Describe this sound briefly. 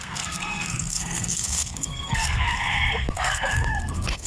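Chickens.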